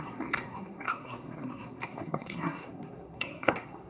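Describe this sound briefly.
A person biting and chewing crispy Korean fried chicken wings close to the microphone.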